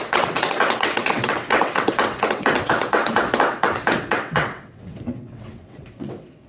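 Applause from a small audience, a few people clapping quickly and unevenly, dying away about two-thirds of the way through. A few faint taps follow.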